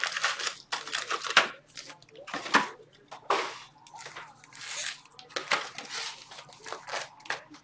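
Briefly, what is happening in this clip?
Plastic wrapping on baseball card boxes and packs crinkling and crackling in irregular bursts as they are handled and unwrapped by hand.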